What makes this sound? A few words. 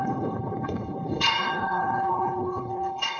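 temple bell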